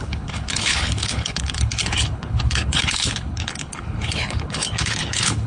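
Irregular clicks and crunches, about three a second and loudest near the middle: a climber's boots on loose rock and gravel mixed with via ferrata gear knocking on rock and cable.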